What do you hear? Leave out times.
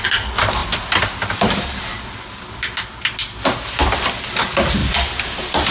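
Footsteps going down steep wooden basement stairs.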